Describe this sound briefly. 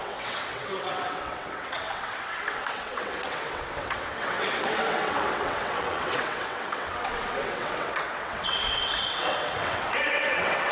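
Table tennis balls clicking off bats and tables in an irregular patter, from the rally in front and from several other tables in play across the hall.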